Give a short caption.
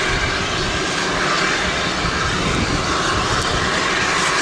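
Steam train running: a steady rushing hiss and rumble with a few irregular low thumps.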